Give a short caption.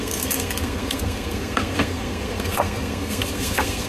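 Scattered light clicks and ticks of hands handling paper card stock and tape, as a stamped panel is worked and set down onto a card front. The clicks come irregularly, about a dozen.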